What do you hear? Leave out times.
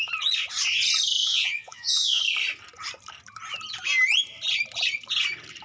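A chorus of birds calling.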